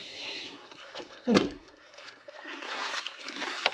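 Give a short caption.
Water splashing and sloshing in irregular bursts, with scattered knocks.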